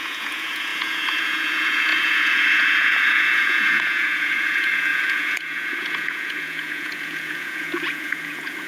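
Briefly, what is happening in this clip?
Underwater sound picked up through an underwater camera while snorkeling.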